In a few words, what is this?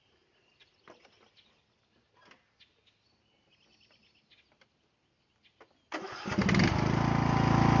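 lawn tractor engine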